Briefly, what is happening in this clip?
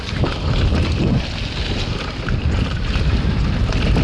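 Wind rushing over an action camera's microphone while riding a hardtail cross-country mountain bike down a dirt trail, with a low rumble from the ride.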